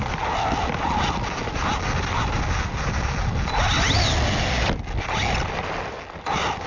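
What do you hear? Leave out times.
Onboard sound of an Arrma Typhon 6S BLX RC truggy running over grass: loud wind and rattle with its brushless motor's whine rising and falling, and sharp knocks as it bounces and lands.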